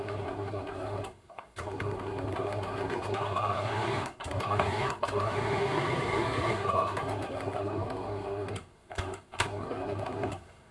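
Bernina 1000 Designer sewing machine running under its electric motor, with a brief pause about one and a half seconds in. It speeds up to a higher whine in the middle, slows back down, and stops shortly before the end.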